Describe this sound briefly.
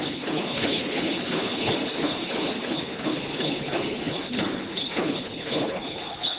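Pow wow drum beating under the dense jangle of many dancers' ankle bells.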